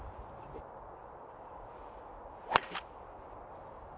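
Golf driver striking a ball off the tee: a single sharp crack about three-quarters of the way through.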